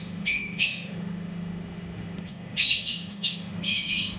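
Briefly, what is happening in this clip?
Pet bird chirping in short, quick calls again and again, over a steady low hum.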